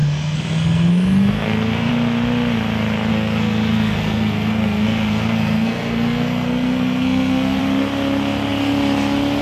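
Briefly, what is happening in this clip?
Chevrolet Silverado's Duramax diesel V8 under full load pulling a sled.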